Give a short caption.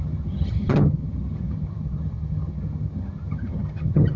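Pickup truck driving off on a gravel road: two sharp knocks.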